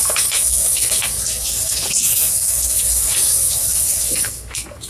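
Foil pouch of thick curry sauce crinkling and rustling as it is squeezed out into a pan, with scattered small clicks. Underneath is a steady high hiss that fades about four and a half seconds in.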